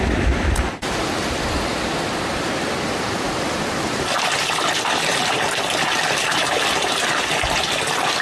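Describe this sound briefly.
Steady running and trickling hot-spring water, its tone changing abruptly several times as the scene cuts.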